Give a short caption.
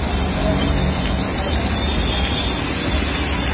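Egg mixture and poured Fanta sizzling steadily on a hot flat griddle.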